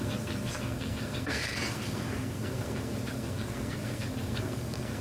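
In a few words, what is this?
dog panting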